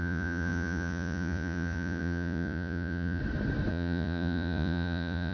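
Voyager 2 plasma-wave data from Neptune's magnetosphere converted to audio: a steady high whistle on one pitch, with fainter higher tones above it, over a rough low rumble.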